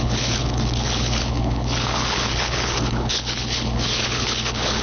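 Thin plastic produce bag crinkling and rustling irregularly as it is handled.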